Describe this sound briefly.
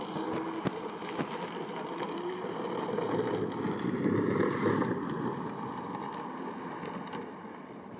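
Drift trike rolling and sliding on asphalt.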